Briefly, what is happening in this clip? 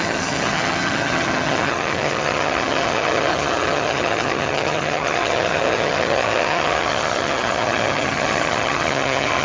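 Air-cooled Yamaha RD two-stroke twin motorcycles riding in a group, heard from on board one of them. The engine note rises in pitch several times as the bikes accelerate up through the gears.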